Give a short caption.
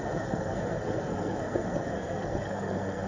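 A motor running steadily with a low hum.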